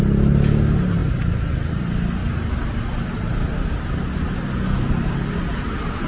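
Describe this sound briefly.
A motor vehicle drives past close by on a city street.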